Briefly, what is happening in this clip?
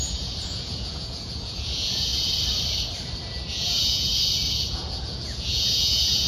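Steady high-pitched drone of forest insects.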